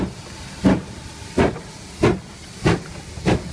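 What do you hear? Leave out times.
Two GWR steam locomotives, Large Prairie tank engine 4160 and Modified Hall 6960, starting a train.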